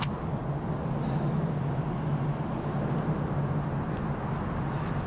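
A vehicle engine idling steadily, a constant low hum with a noisy rush over it. A short click comes right at the start.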